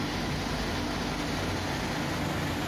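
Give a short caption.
Steady hum and noise of workshop machinery, a constant low drone with a few faint unchanging tones.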